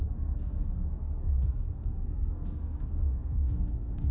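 Car interior noise while driving slowly: a steady low engine and road rumble with a steady hum, and a few faint short clicks.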